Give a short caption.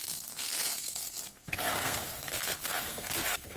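Hands crushing and crumbling paste-coated floral foam, a dense crunchy crackle of brittle foam breaking apart.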